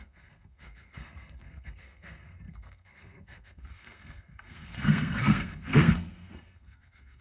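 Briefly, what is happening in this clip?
Sharpie marker being rubbed over the lettering on a wooden hockey stick shaft: faint, continuous scratchy strokes.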